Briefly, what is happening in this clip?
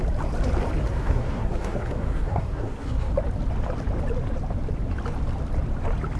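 Small waves lapping against shoreline rocks, over a steady low rumble.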